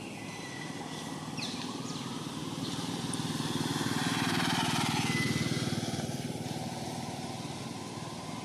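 A motor vehicle passing by: its engine grows louder over a few seconds, is loudest about halfway through, then fades away.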